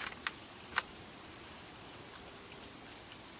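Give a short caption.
Steady high-pitched chorus of night-singing insects, crickets or bush crickets, with a few sharp clicks scattered through.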